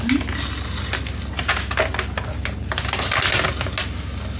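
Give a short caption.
Paper cover sheet being peeled back off the adhesive surface of a diamond painting canvas.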